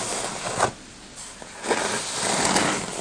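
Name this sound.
fingernail scratching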